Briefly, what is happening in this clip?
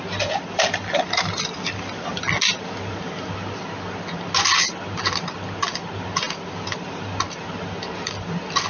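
Scattered clicks, taps and light rustles of small hard objects being handled.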